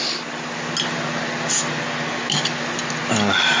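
A glass soda bottle's crown cap being pried off with a bottle opener: a light click, a brief hiss of escaping carbonation, then a sharp metallic clink.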